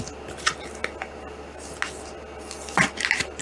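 Trading cards in clear plastic sleeves being handled: a few soft scattered clicks and crinkles of plastic, the loudest cluster about two and a half seconds in.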